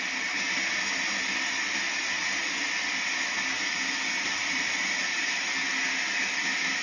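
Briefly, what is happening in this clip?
Horizontal band sawmill running, its band blade cutting lengthwise through a large log with a steady, high-pitched sawing hiss.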